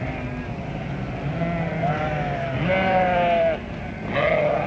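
A flock bleating: several overlapping, wavering calls, the loudest about two and a half seconds in.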